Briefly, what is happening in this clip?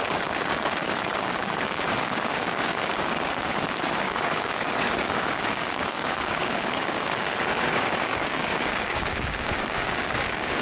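Steady heavy rain falling, an even hiss with no break.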